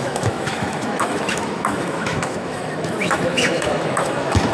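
Table tennis ball clicking off rackets and the table in a rally: a run of sharp, irregular clicks over the murmur of a large hall.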